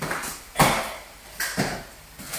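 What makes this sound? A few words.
footsteps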